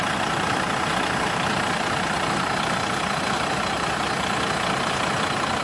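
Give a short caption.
Detroit Diesel 12.7-litre inline-six diesel in a Freightliner Century Class semi truck, idling steadily.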